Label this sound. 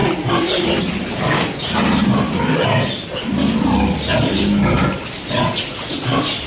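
pig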